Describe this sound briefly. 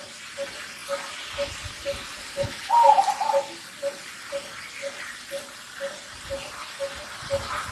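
Bird calls.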